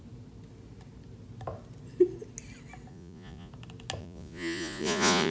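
Small hand tool clicking and scraping against a glitter tumbler while picking up the edge of a vinyl stencil, with one sharp click about two seconds in. Near the end comes a short vocal sound.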